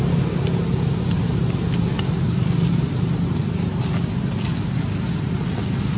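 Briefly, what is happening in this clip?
Steady low engine rumble with a few faint clicks.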